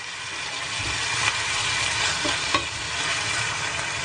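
Sardines, carrots and broccoli in sauce sizzling in a stainless steel pan while a wooden spatula stirs them, with a couple of light spatula knocks against the pan near the middle.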